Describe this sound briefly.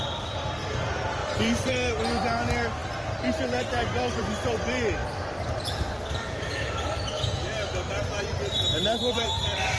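Basketball game in a gym: a ball bouncing on the hardwood court as it is dribbled, with spectators and players talking in the background, echoing in the large hall.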